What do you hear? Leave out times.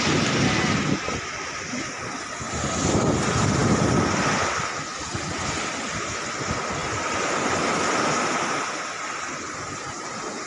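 Waves washing onto a sandy beach.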